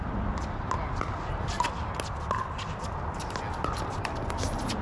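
Pickleball paddles striking a plastic ball during a rally: a run of about half a dozen sharp, pitched pocks at uneven intervals, some fainter than others, with the scuff of shoes on the court between them.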